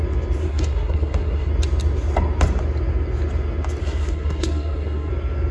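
Light clicks and taps from a gloved hand handling metal garage-door lock hardware, about two a second, the sharpest a little before the middle, over a steady low hum.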